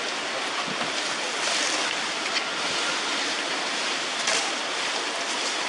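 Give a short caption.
Steady outdoor background hiss with no clear single source, broken by two short clicks.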